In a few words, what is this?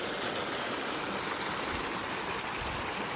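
stream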